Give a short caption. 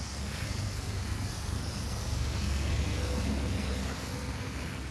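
Rain and wet-street hiss, with wind buffeting the microphone.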